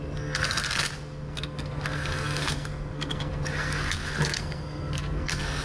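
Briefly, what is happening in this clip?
Repeated short bursts of rapid metallic clicking and clatter from hand tools working on engine parts, with a steady low hum underneath.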